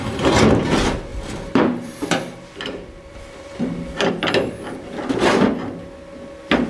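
A steel bar levering bent sheet steel straight: irregular scraping and creaking of metal on metal in several pushes, with a couple of sharp clicks.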